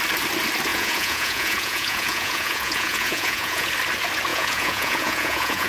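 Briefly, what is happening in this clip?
Standard Madera/Savoy elongated toilet with a mid-height tank flushing, with a loud rush and swirl of water into the bowl.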